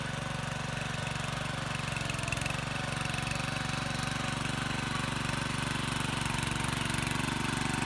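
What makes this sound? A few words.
power tiller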